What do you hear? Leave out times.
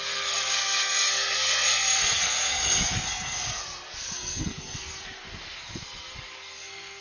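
Flasher 500 radio-controlled model helicopter flying overhead, a steady rotor drone and high whine whose tone sweeps and phases as it manoeuvres.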